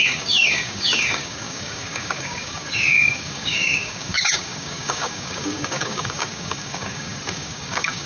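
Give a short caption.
A myna pecking at crickets, its bill striking sharply and irregularly on the netting, the insects and the plastic cup. A few short bird chirps come in between the pecks.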